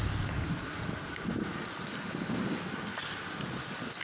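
Wind buffeting the camera microphone as a low, unsteady rumble, with a couple of faint small clicks.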